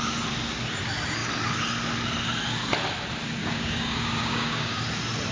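Team Losi Mini-T electric RC stadium trucks racing, their motors whining and rising and falling in pitch as they accelerate and slow through the corners. There is a single sharp click about two and a half seconds in, over a steady low hum.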